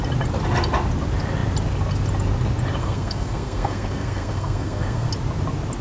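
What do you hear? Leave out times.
AutoSiphon bar-top soda-syphon refiller charging a syphon with CO2 from a modern 8 g capsule, giving only a faint, steady gas-and-liquid sound over a low rumble. The quiet flow comes from a capsule that has not been pierced well.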